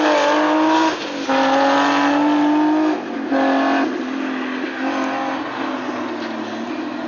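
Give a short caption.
BMW 320i E30's straight-six engine revving hard and dropping back repeatedly as the car is drifted through hairpins, with tyres skidding and squealing on the tarmac.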